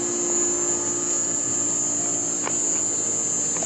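Crickets chirping in one steady, high, continuous trill, with two short sharp clicks, one past the middle and one near the end.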